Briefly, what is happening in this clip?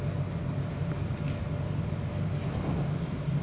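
Inside an MTR K-Train metro carriage.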